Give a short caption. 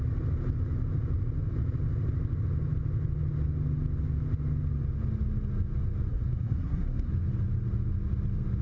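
Cessna T206's turbocharged six-cylinder piston engine and propeller, heard from inside the cockpit at low landing power with wind rush.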